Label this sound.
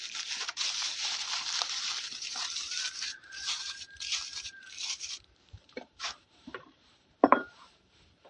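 aluminium foil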